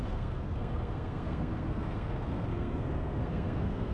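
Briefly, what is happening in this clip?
Steady wind rush on the microphone of a moving motorbike, with its engine running underneath as it rides along a road.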